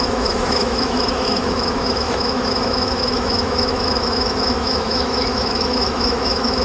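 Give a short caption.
Honeybee swarm buzzing: a steady hum of many bees, with a high, fast-pulsing trill running over it.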